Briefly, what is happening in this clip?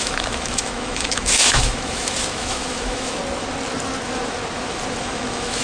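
Flies buzzing steadily around meat.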